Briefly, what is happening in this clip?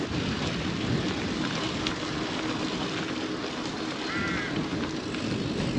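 Wind buffeting the microphone over the rolling noise of a touring bicycle on a paved cycle path.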